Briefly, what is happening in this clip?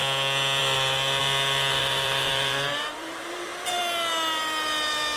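Electric plunge router running and cutting along the edge of a wooden board: a steady high whine whose pitch sags slightly under load.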